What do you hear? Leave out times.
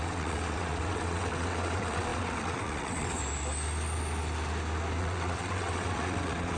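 Shantui SD22 crawler bulldozer's diesel engine running under load as it pushes dirt with its blade: a steady low drone, with a high whine that drops in pitch several times and climbs back.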